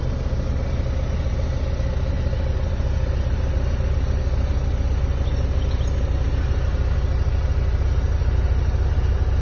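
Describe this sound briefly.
2017 Hyundai Santa Fe's 2.0-litre four-cylinder R-series diesel engine running, heard from inside the cabin as a steady low rumble.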